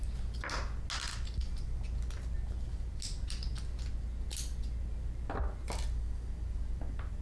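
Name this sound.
small metal parts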